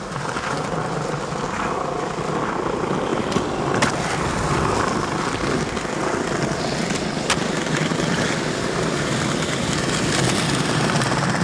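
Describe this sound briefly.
Skateboard wheels rolling over asphalt and paving in a steady rumble, with a few sharp clacks of the board against the ground.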